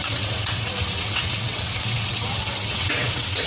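Chopped onions sizzling in hot ghee in a metal kadhai as they are spooned in, a steady frying hiss. Sharp clicks of metal utensils against the pan, the loudest two a little after three seconds in.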